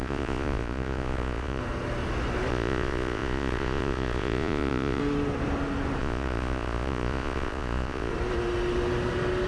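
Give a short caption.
Motorcycle engine under way, the Yamaha R7's parallel twin, its pitch climbing as it pulls and dropping at gear changes several times, over steady wind rush on the helmet microphone.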